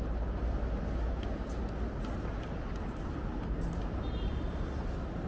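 Steady outdoor background noise: a continuous low rumble with an even hiss above it.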